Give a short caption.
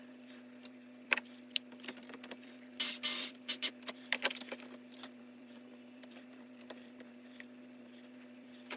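Mostly near silence with a faint steady hum, broken by scattered small clicks and taps of hand-held parts and a cordless drill being handled.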